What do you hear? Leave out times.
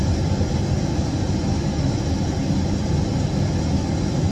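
Steady roar of an airliner in flight heard inside its lavatory, strongest in the low range.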